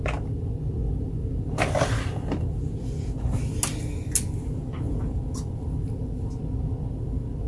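Steady low hum of room noise, with a few faint small clicks and a brief rustle of objects being handled on the table.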